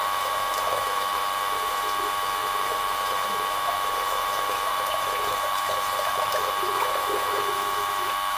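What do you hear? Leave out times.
Tiny battery-powered submersible water pump running with a steady whine, with water trickling out of its hose into a small trough.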